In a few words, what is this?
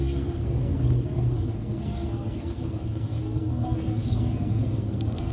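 engine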